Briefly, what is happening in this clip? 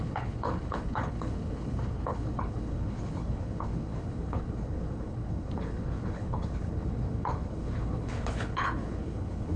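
A small porcelain bowl clicking and tapping against a pan as thick sauce is tipped and pressed out of it onto dried squid strips.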